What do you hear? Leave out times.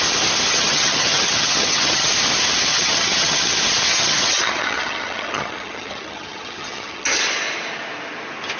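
Nine-spindle CNC H-beam drilling machine at work.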